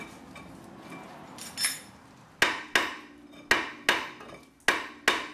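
A hammer striking a rusted brake rotor on a 1988 Pontiac Fiero: eight sharp blows in four quick pairs, starting about two and a half seconds in, each leaving a short metallic ring. The taps are meant to jar the rust-seized rotor loose from the hub.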